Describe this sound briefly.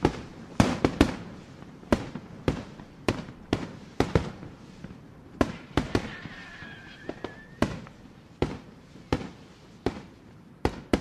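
Fireworks display.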